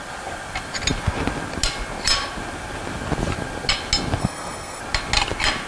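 Steel open-end wrench clinking on the hex head of a jaw puller's forcing screw as it is turned and repositioned, tightening the puller to draw a pump's cover plate and impeller off the motor shaft. Irregular sharp metal clicks, the loudest about one and a half and three and a half seconds in.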